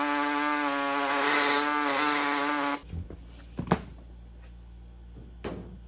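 Die grinder spinning with a steady high whine that wavers slightly as it grinds a notch into the edge of a hole in the sheet-metal body panel. It cuts off suddenly about three seconds in, and a few light knocks from handling the part follow.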